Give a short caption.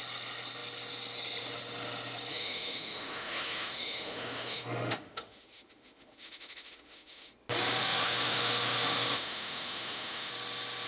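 Wood lathe running with sandpaper held against the spinning maple workpiece: a steady sanding hiss over the machine's constant hum.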